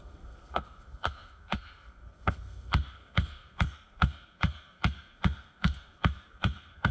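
A tool striking wood in quick, even blows: about fifteen sharp knocks, settling into a steady two and a half strikes a second.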